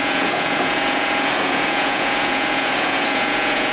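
Steady hum of a laminar flow cabinet's blower fan, with a few constant tones in it. A couple of faint clicks come about half a second in.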